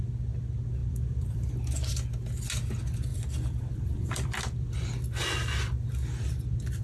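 Paper-craft work on a table: a few light clicks and taps of tools or pieces being handled, and a short paper rustle about two-thirds of the way through, over a steady low hum.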